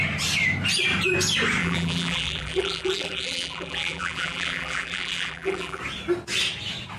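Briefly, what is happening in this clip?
A flock of common mynas calling and chattering together, many overlapping squawks and chirps.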